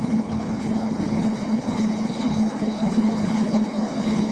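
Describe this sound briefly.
A freight train's covered hopper wagons rumbling and clattering over the rails as they pass, with a steady low hum throughout.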